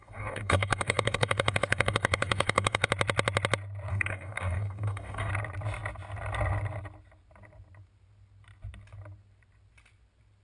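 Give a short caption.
Paintball markers firing in rapid strings of even pops.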